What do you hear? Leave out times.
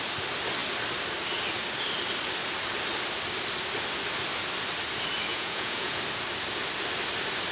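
A tall plunge waterfall pouring steadily, a constant rushing hiss of falling water.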